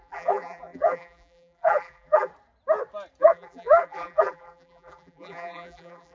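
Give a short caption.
Dobermann barking repeatedly at a protection-training decoy.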